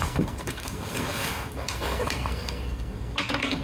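Scattered light clicks and knocks of tool handling, with a faint rustle: a cordless drill being picked up and brought to a plastic transducer mount. The drill motor is not running.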